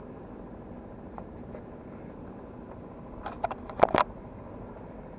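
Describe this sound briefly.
Steady low mechanical hum, with light clicks of a leather wallet being handled and closed.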